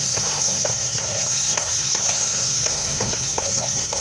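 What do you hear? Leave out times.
Chopped tomatoes, onions and fresh pepper sizzling in hot oil in an aluminium pot, with a metal spoon stirring them and scraping and tapping against the pot.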